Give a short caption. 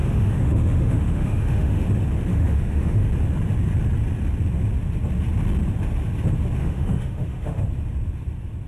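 Tornado winds buffeting a freight locomotive's cab.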